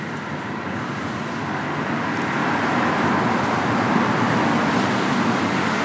Sounds of traffic under a railroad bridge in Ridgewood, Queens.
United States, March 2022